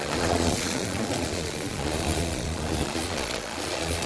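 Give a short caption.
A freight train passing close by at speed.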